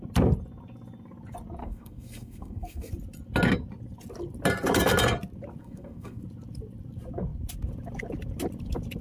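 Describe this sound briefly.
Cleaver scraping the scales off a tilapia on a wooden chopping block, a run of small scrapes and ticks.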